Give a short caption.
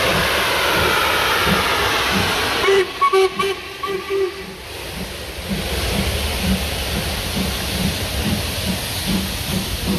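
Steam locomotive 45596 Bahamas, an LMS Jubilee, letting off a loud, steady hiss of steam.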